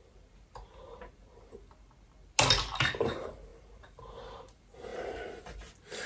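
A man's breathing while he works, in soft breathy exhales, with a sudden loud burst of noise about two and a half seconds in.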